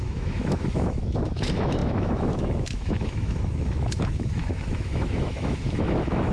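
Wind buffeting the microphone of a camera on a moving mountain bike, over the rumble of the knobby tyres rolling on a dirt trail, with a few sharp clicks and rattles from the bike.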